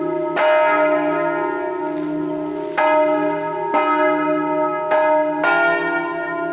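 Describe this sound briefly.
Peal of swinging church bells from a ring of bronze bells tuned to a diatonic scale on E-flat, several bells striking in an uneven overlapping pattern.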